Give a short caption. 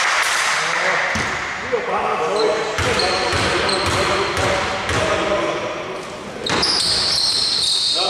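Indoor basketball game: a basketball bouncing on a hardwood court, short high sneaker squeaks, and players' voices, all echoing in a large hall.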